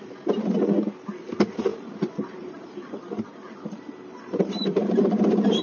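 Sewing machine stitching in two short runs of rapid, even clatter, the second, near the end, longer than the first. In between come light clicks and rustling as the fabric is handled.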